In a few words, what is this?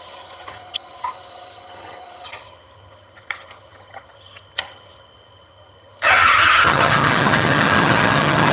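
motorcycle engine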